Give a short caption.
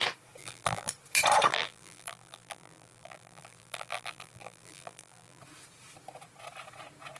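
Threading die in a hand-turned die holder rechasing the thread on a stainless steel stud held in a lathe chuck: irregular small metallic clicks and scrapes as the die cuts.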